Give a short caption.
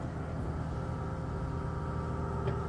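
Komatsu Avance hydraulic excavator's diesel engine running steadily while the boom and bucket are worked.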